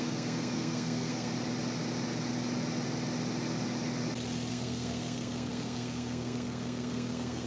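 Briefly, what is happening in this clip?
Cabin drone of a Cessna 182Q Skylane in cruise flight: the six-cylinder Continental O-470 engine and propeller run steadily, a constant low hum with a hiss of airflow. Its tone shifts slightly a few times.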